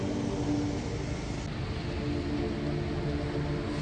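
Steady city street traffic noise, motorbike and car engines running together, with a low steady hum underneath.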